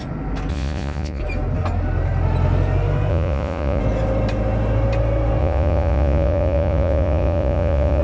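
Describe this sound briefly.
Tümosan 8280 tractor engine heard from inside the cab.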